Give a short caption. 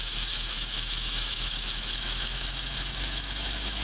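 1979 Toyota 20R 2.2-litre four-cylinder engine idling cold, with the air cleaner off the carburetor.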